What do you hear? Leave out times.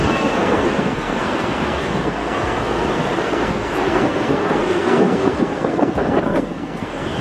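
Steady wash of city traffic noise.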